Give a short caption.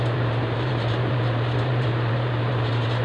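Electric fan running with a steady hum and airy noise, under faint rustles and light knocks from a clothes iron moving over fabric on an ironing board.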